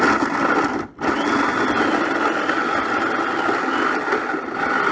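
Corded drill with a hole saw cutting into the car's sheet-metal body panel: a steady grinding whirr that stops for a moment about a second in, then runs on without a break.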